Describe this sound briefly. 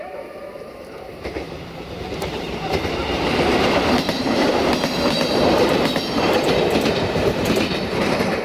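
A two-car Wadloper diesel multiple unit passing close by.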